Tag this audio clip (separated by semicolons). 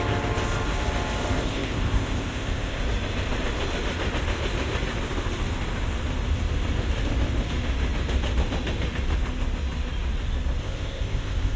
noise; ambience; ambient; field-recording